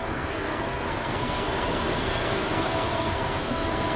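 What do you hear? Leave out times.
Cruise ship's engine and machinery drone as she passes close by.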